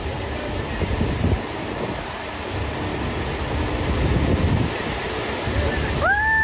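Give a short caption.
FlowRider surf simulator's sheet of water rushing steadily under a bodyboarder.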